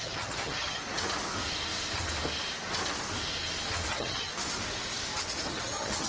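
Victorian triple-expansion steam pumping engine running: a steady hiss of steam over the clatter of its moving parts, with a low throb that swells and fades about every second and a half, in time with the engine's strokes.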